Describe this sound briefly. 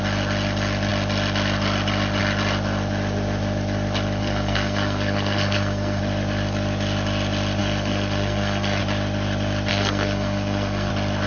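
Hot-air rework station blowing steadily, with a constant low hum and an airy hiss, while a small surface-mount part is soldered onto a circuit board.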